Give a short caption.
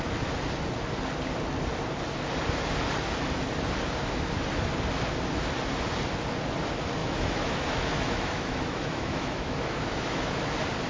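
Steady wind rushing and buffeting on the microphone, with a faint steady low hum underneath.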